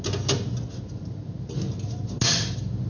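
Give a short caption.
Irregular metal clicks, clanks and knocks of a desktop computer's sheet-steel case parts being handled and fitted together, among them the drive cage holding a hard drive, over a low steady hum.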